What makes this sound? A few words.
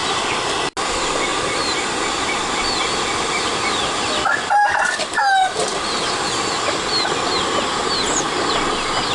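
rooster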